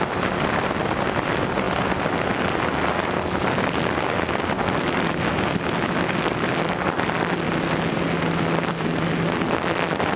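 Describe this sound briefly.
Phantom quadcopter's electric motors and propellers droning steadily, heard from on board with wind rushing over the microphone.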